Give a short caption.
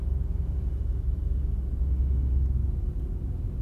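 A low, steady rumbling drone, the ominous sound bed of a horror film.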